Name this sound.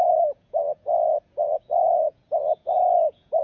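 dove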